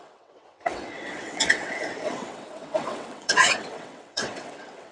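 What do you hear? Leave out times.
Serving utensil clinking and scraping against a cooking pot and dishes as food is dished out.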